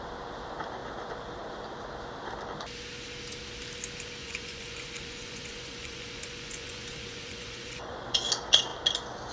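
Light clicks and clinks of a glass beaker being handled as potassium alum crystals are knocked out of it onto a paper towel, sparse at first, then a quick cluster of louder clinks near the end.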